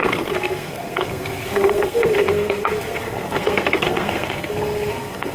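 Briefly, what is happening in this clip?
Plastic collecting bottle being handled and pushed onto the coir-rope-bound end of a tapped coconut flower stalk to catch toddy sap: irregular clicks, taps and crinkles of plastic and rope.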